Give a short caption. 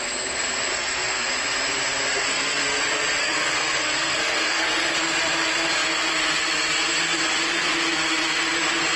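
Tri-Four multirotor's electric motors and propellers whirring in flight.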